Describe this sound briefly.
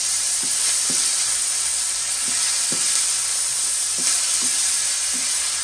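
Garlic chives and shrimp sizzling in a hot frying pan, with a steady hiss. Two wooden spatulas stir them, knocking and scraping against the pan now and then.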